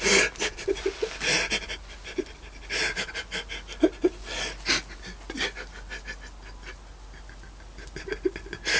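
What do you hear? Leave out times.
A man breathing hard and raggedly, the breaths coming in irregular gasps with brief catches in his voice, over a steady low hum.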